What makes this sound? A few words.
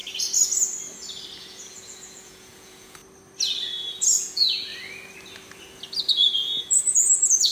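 bird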